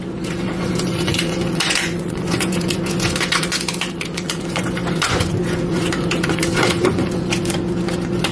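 Irregular clicks, taps and light knocks of things being handled on a kitchen counter, over a steady low electrical hum.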